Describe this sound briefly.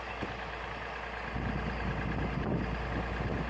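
Tractor diesel engine running steadily.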